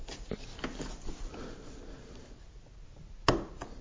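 Light clicks and rustling of wiring being handled as a connector is pushed onto the terminals of a dash rocker switch, with one sharper click about three and a half seconds in.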